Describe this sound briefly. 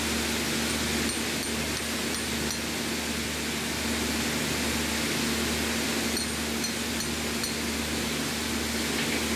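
Heavy mill machinery running.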